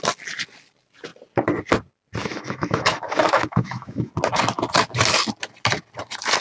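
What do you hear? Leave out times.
Cardboard trading-card hobby box (2014-15 Panini Totally Certified basketball) being torn open and handled by hand: irregular ripping and rustling in short bursts.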